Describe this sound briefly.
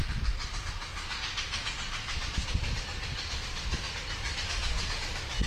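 Robert Dollar #3 steam locomotive working as it approaches.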